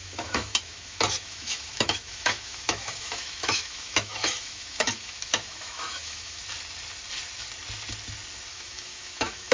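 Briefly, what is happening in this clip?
Chopped onion and garlic sizzling steadily in oil in a stainless steel frying pan, sautéing until browned.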